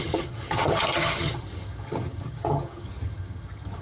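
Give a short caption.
A carrot being cut with a kitchen knife on a cutting board: separate short knife strokes at an uneven pace.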